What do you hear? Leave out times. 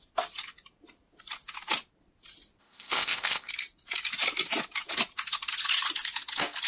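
Gloved hands handling a chewing-gum pack's cardboard box and plastic-and-foil blister tray: short scattered rustles and taps with quiet gaps between them.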